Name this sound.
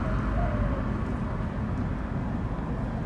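bird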